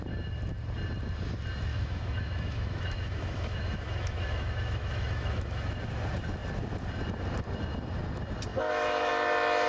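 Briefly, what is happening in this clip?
BNSF diesel freight locomotive's multi-note air horn sounding three long blasts, the third the longest, over the low rumble of the locomotive and train.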